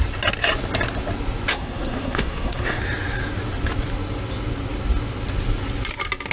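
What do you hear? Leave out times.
Plastic project enclosure being handled, its lid lifted and set back down: scattered light clicks and knocks of the plastic case, over a steady low hum.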